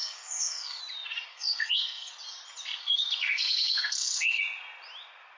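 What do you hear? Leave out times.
Common nightingale singing: varied phrases of rapid repeated notes, trills and whistles, separated by short pauses.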